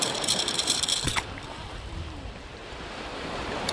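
Small waves breaking and washing up a sandy shore, a steady hiss of surf. During the first second and a half a fast clatter of clicks ends in one sharp knock, the loudest thing heard.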